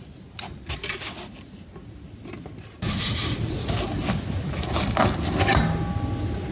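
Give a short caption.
Sand and crushed rock sliding and rattling in nested brass and stainless steel soil sieves as they are handled and lifted apart.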